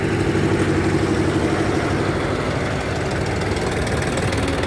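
Engine of a small VEB narrow-gauge diesel locomotive running steadily as it passes close by, with an old tractor's engine running close by in the second half.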